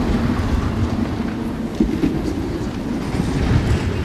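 Ambience of a large library reading room: a steady low rumble under an indistinct murmur, with a single sharp knock about halfway through.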